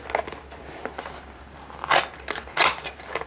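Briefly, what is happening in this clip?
Cardboard retail box being opened by hand: its flaps and seal tabs are pried and pulled loose, giving irregular scraping and rubbing of cardboard with frequent sharp clicks and small tears.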